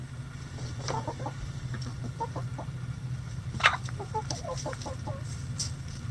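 A flock of hens clucking while they forage, in short calls scattered throughout. A sharp click about three and a half seconds in, over a steady low hum.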